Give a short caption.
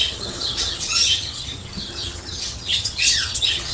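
Small birds chirping repeatedly in the background, with many short high chirps and a few quick falling notes.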